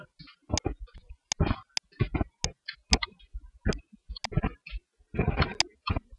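Computer keyboard keys and mouse buttons clicking at an irregular pace, a few clicks a second with a quick flurry about five and a half seconds in, including repeated Tab key presses.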